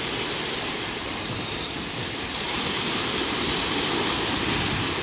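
Sea waves washing steadily over a rocky shore, with wind rumbling on the microphone.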